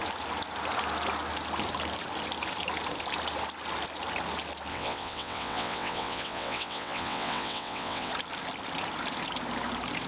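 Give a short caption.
Running water splashing steadily.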